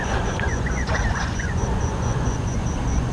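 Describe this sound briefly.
Pondside ambience.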